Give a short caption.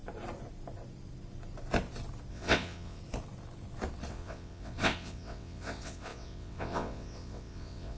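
Kitchen knife slicing red chillies on a plastic cutting board.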